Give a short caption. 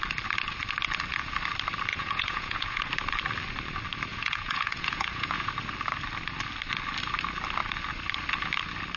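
Dirt bike riding a rough, muddy trail, heard through a helmet-mounted camera: a constant run of irregular clicks and knocks on the camera over a muffled engine and rushing noise.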